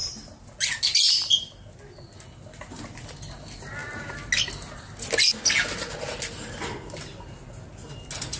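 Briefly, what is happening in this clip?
Lovebird chirping: a long series of short, shrill, high-pitched chirps and squeaks with brief pauses between them, some coming in quick runs.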